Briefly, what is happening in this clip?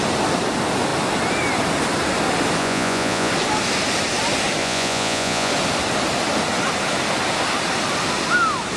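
Ocean surf breaking and washing up a sandy beach, a steady wash throughout.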